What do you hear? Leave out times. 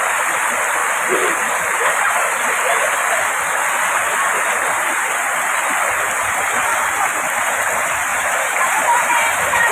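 Rocky mountain stream rushing steadily over boulders and small cascades.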